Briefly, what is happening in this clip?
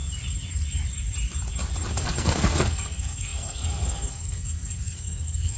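Muscovy ducks shaking and ruffling their wet feathers after bathing: soft feather rustling.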